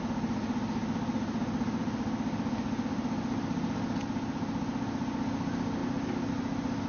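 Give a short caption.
A motor running, an unchanging steady hum.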